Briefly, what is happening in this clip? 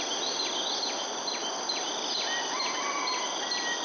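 Outdoor ambience of insects trilling steadily in several high-pitched tones over a steady background hiss.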